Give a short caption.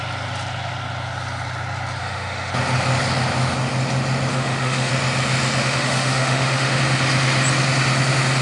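Diesel engines of two International Harvester four-wheel-drive tractors running steadily under load while pulling chisel plows.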